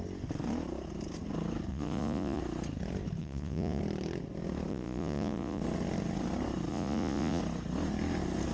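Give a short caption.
Dirt bike engine heard from on board the rider's own bike, revving up and down continuously as it is ridden along a rough wooded trail, with rattling and clatter from the bike over the bumps.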